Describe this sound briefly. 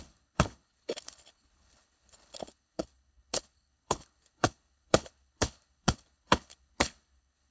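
A small hatchet chopping a branch on the ground: a string of sharp wooden chops.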